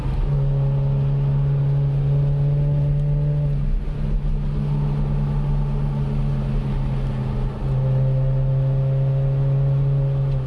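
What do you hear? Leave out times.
A car's engine at speed on a road course, heard from inside the car.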